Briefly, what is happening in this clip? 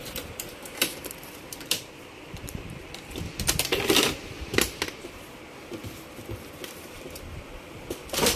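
Irregular clicks, taps and knocks of a Dell Latitude E5420 laptop motherboard being worked loose and lifted out of its chassis, with a few louder knocks among them.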